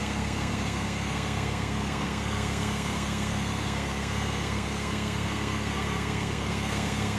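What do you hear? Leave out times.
Mechanical threshing machine running steadily, a constant engine drone as mustard plants are threshed.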